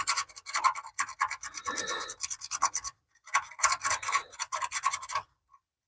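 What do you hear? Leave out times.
Hand tool scraping caked grime off the thin metal heat shield from a BMW E30 motor mount. It comes in runs of quick scraping strokes broken by short pauses.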